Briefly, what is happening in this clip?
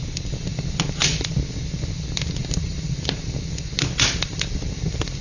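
Wood fire crackling in a fireplace: irregular sharp pops and snaps over a soft hiss.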